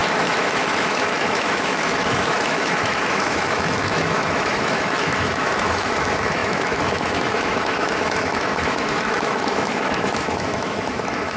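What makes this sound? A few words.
audience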